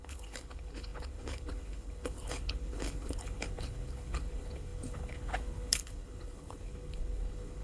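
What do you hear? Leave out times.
Close-miked chewing and wet mouth clicks of a person eating mansaf (rice with jameed yogurt sauce) by hand.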